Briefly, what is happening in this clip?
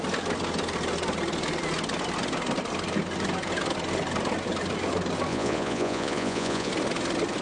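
Old crawler bulldozer under way: its engine running steadily with a low hum, and a constant fine clatter from the moving steel tracks.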